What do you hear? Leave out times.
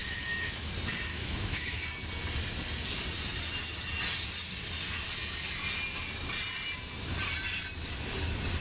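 Loaded covered hopper cars of a freight grain train rolling past close by.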